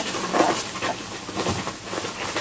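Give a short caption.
Twelve-day-old Samoyed puppies making many small, irregular grunts and squeaks as they crawl over one another, with faint rustling of the bedding.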